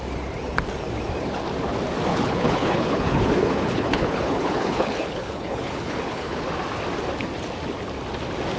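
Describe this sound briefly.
Small waves surging and washing against a rock breakwater, with wind buffeting the microphone, swelling and easing in long waves.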